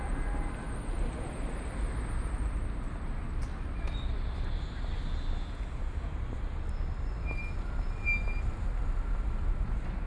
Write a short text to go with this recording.
in the Street, traffic sound, Binaural recording, Zoom H6+ Soundman OKM II